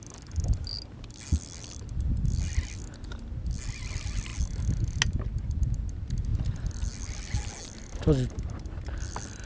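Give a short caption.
Fishing reel ratcheting and clicking while a big smallmouth bass is reeled in, with the clicks coming in thick runs, over a low rumble.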